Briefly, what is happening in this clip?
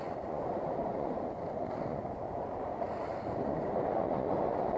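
Skis sliding and scraping over chopped-up piste snow, with wind rushing over the microphone at speed.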